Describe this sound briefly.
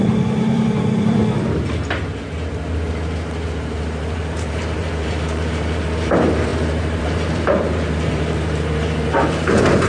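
A large engine idling steadily.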